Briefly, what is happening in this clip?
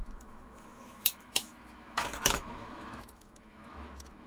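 Small sharp metallic clicks and clinks from tools and a circuit board being handled on a desk.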